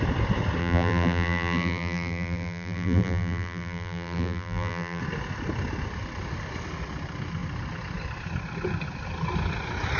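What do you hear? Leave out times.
Kubota farm tractor's diesel engine running steadily under load as it pulls a disc harrow through ploughed soil.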